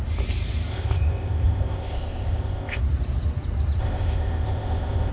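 Outdoor forest ambience: faint bird chirps and short rising calls over a steady low rumble, with one sharp click about a third of half a second in.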